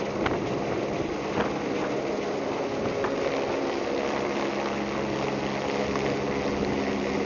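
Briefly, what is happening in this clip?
Helibras AS350 Esquilo police helicopter lifting off and climbing overhead.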